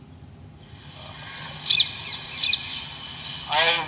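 Two short bird chirps, about a second apart, over a faint outdoor hiss.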